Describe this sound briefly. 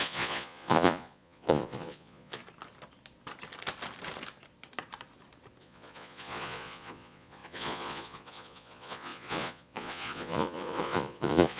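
Thin plastic zipper bags crinkling and rigid plastic clamshell containers rustling and clicking as croissants are packed into freezer bags, in irregular handling noises.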